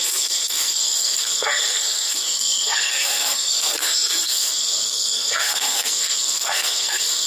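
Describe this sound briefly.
Steady, high-pitched insect chorus. Frequent short clicks and rustles sound over it.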